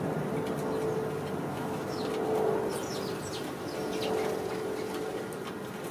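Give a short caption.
House sparrows chirping.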